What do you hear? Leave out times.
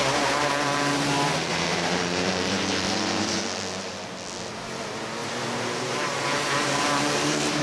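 Several winged outlaw karts racing on a dirt oval, their engines rising and falling in pitch as they rev on and off through the turns.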